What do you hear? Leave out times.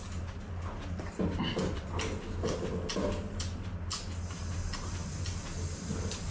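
Eating sounds.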